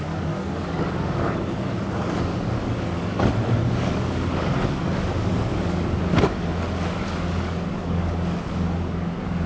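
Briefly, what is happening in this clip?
Triple Suzuki 300 outboard engines on a 38-foot Midnight Thunder boat running with a steady low drone, over the rush of water off the hull and wind on the microphone.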